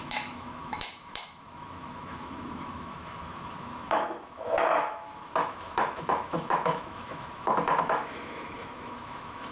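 Metal spoon clicking and scraping against a glass baking dish while sticky marshmallow rice-cereal mixture is pressed down. There are a few light clicks, a louder scrape about three and a half to four and a half seconds in, then a quick run of clicks near the end.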